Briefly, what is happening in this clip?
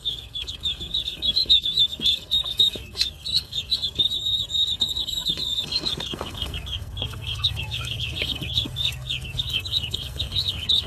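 A crowd of newly hatched ducklings peeping without pause, many high, short chirps overlapping into one continuous chorus.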